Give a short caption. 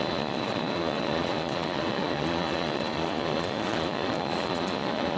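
Steady mechanical drone with a thin high whine held throughout, unchanging in level, with a few faint small ticks over it.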